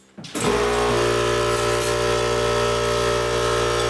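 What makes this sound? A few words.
air compressor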